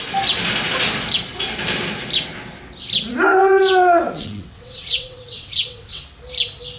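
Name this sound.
husky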